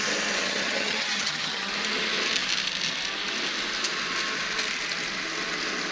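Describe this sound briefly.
H0e narrow-gauge model diesel locomotive and its freight wagons running along the track: a steady, even hissing whir of the small motor and wheels on the rails, with a few faint clicks.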